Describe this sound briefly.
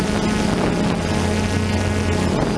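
Multirotor drone's motors and propellers buzzing steadily, heard through its own onboard camera, with pitched whine that shifts and fades in and out as the motors change speed.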